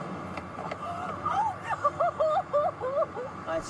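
A high-pitched voice making short, wordless sounds that rise and fall, from about a second in until near the end.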